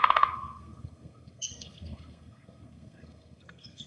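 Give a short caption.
Wild birds calling.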